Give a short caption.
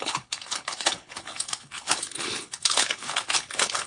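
Foil trading-card booster pack wrapper crinkling as it is torn open by hand, a rapid string of small crackles.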